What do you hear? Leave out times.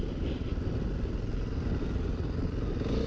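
A 2016 KTM 500 EXC Six Days dirt bike's single-cylinder four-stroke engine running under load as it is ridden over rough ground, the revs rising and falling with the throttle.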